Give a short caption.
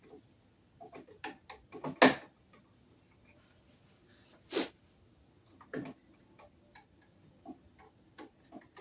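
Needle-nose pliers and copper wire clicking and tapping as wire ends are bent into hooks for a single-pole switch's screw terminals.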